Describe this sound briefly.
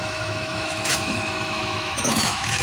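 Small DC blower fan running steadily with a low hum.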